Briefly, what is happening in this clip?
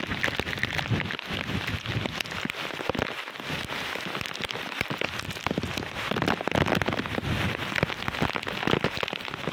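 Typhoon wind and heavy rain, the wind gusting through trees and crops and coming and going in uneven surges over a steady hiss of rain.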